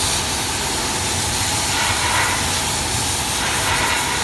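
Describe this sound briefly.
CO2 laser fabric-cutting machine at work: a steady hiss with a constant hum underneath, and short louder bursts now and then.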